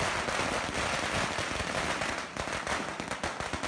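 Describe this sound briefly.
A 5000-wala firecracker string (a long chain of small firecrackers) going off in rapid succession, a dense continuous rattle of bangs.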